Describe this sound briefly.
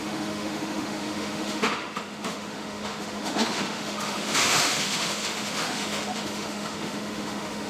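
Long-reach demolition excavators running with a steady engine hum while their crusher jaws break up a building's concrete facade.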